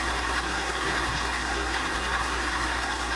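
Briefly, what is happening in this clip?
Four-head VCR rewinding a VHS tape: a steady mechanical whir from the reel motor and spinning spools, with a thin high whine over it.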